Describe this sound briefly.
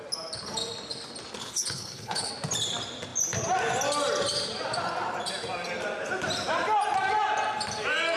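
Basketball dribbled on a hardwood gym floor, with scattered players' shouts echoing in a large gymnasium.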